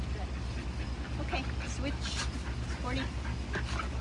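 Border collie whimpering and yipping a few times, with short high-pitched calls through the middle, over a steady low hum. The whining is that of a dog straining to hold its wait for the ball.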